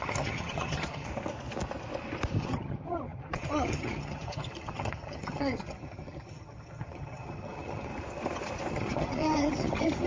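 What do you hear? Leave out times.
Steady running noise of a golf cart on the move.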